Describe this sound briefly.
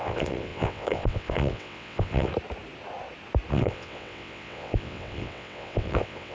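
Handling noise from a phone being held and fumbled close to its microphone.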